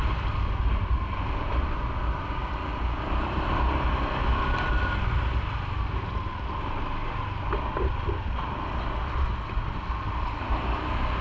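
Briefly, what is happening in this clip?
Motorcycle riding along.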